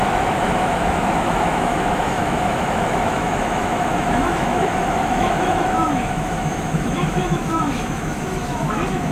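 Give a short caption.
Nagoya Municipal Subway 5050-series train with GTO-VVVF inverter control running under way: a steady rumble of wheels on rail, with a steady whine from the traction equipment.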